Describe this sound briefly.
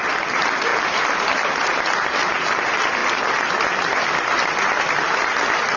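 A large crowd applauding steadily, a dense continuous clatter of many hands clapping.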